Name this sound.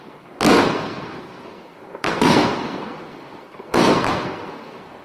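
firework cake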